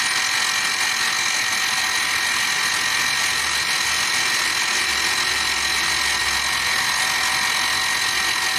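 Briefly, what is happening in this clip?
Milling machine spindle running with an end mill cutting flats into resin pen blanks: a steady high-pitched whine over the noise of the cut.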